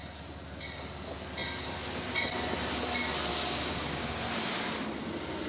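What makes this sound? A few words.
passenger train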